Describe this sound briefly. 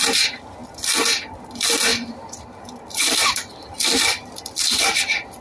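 Kitchen knife slicing through spring onions on a wooden cutting board.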